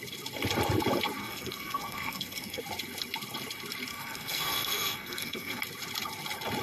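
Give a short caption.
Scuba diver breathing through a regulator underwater.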